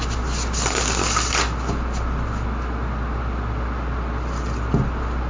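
A deck of tarot cards being riffle-shuffled on a table, with one brief rattling cascade of cards about a second in. A low steady hum follows, with two soft knocks near the end.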